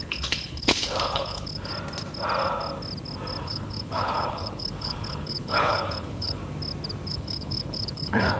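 Crickets chirping steadily, about three high chirps a second, with several short groans from a man at intervals over them.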